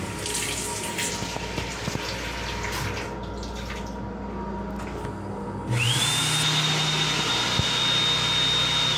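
Sensor faucet of an M7 railcar restroom's combined dryer-faucet unit running water into the sink. About five and a half seconds in, the hand dryer starts with a quickly rising whine, blows steadily and loudly for about three seconds, then winds down near the end.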